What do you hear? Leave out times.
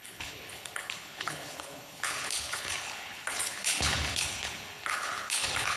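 Table tennis rally.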